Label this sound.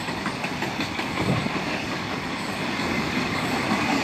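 freight train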